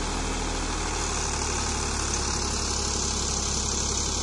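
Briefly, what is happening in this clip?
Sonalika Sikandar RX 50 tractor engine running under load, driving a Dashmesh 517 straw reaper.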